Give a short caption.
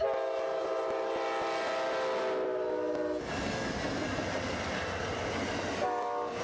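Amtrak passenger train passing at speed behind GE Genesis diesel locomotives: the locomotive air horn sounds a chord of several notes in a long blast, a short one and another long one.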